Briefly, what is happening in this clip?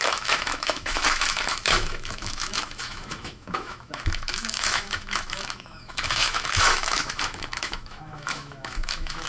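Plastic wrappers of trading card packs crinkling in uneven bursts as the packs are handled, pulled from their box and stacked.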